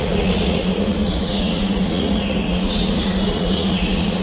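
Steady low hum under faint, irregular high-pitched chirping.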